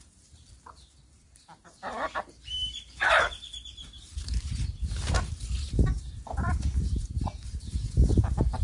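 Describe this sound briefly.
Backyard hens clucking softly among themselves while pecking at food.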